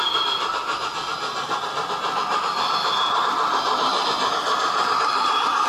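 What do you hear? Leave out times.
Sound decoder in a model LNER A3 Flying Scotsman playing quick, even steam-exhaust chuffs through its small speaker.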